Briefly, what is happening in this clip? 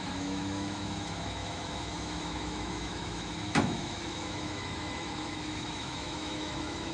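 Flatbed tow truck unloading a van.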